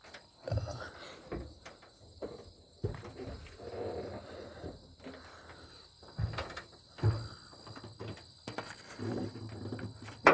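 Steel pickup-truck door clunking and knocking against the cab as it is worked by hand into the door opening on its hinges, a series of irregular thuds and knocks. Two sharp knocks close together near the end are the loudest.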